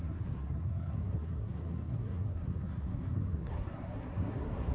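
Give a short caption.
Car driving along a road, heard from inside the cabin: a steady low engine and tyre rumble.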